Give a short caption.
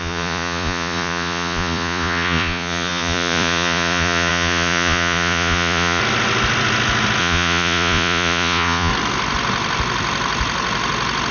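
Mitsubishi Strada Triton four-cylinder turbodiesel running steadily at idle, just restarted after its fuel system was bled following a fuel filter change.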